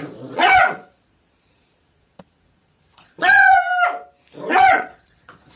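A puppy barking: three short, high-pitched barks, one about half a second in and two close together around three and a half to four and a half seconds in.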